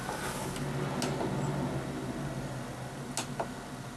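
A few faint, sharp clicks of a BenQ EL2870U monitor's control buttons being pressed to step through its input-select menu, over a low steady hum.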